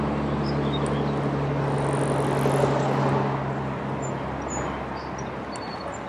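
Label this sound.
water splashing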